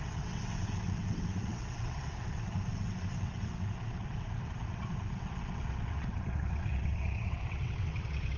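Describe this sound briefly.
A Kubota farm tractor's diesel engine running steadily, close by, with an even low drone.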